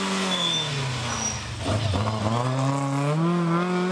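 Rally car engine, a Fiat 124 Spider, running hard: the revs fall as it slows into a bend, then about two seconds in they climb steadily as it accelerates out of the corner.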